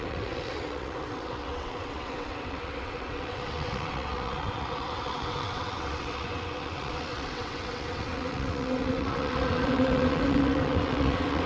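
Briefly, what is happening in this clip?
Airbus A220's Pratt & Whitney PW1500G geared turbofan engines at taxi power as the jet turns on the runway.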